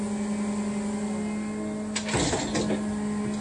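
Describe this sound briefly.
Cat 299D3 XE compact track loader's diesel engine running steadily as the machine tracks along a trailer deck.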